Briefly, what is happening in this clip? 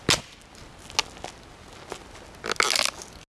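Dry pine branches being snapped and firewood handled.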